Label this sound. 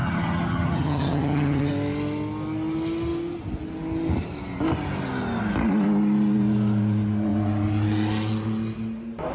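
race car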